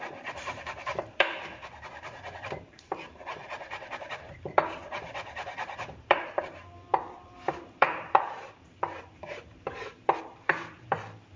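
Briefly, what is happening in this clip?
Chef's knife mincing onion on a wooden cutting board: runs of quick, irregular knocks of the blade on the board.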